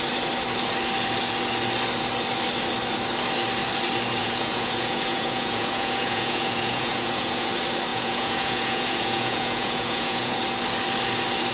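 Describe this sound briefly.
Hottop coffee roaster in its cooling cycle: the cooling fan and the motor turning the stirring arm run as a steady hum with a strong hiss. Freshly roasted beans are being swept around the metal cooling tray.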